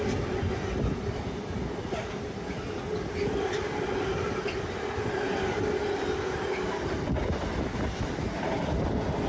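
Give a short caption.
Container wagons of a long freight train rolling past at speed.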